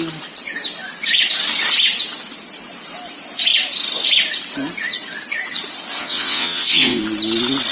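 Birds calling over and over with short whistles that slide downward, over a steady high insect whine. A short low hum comes about seven seconds in.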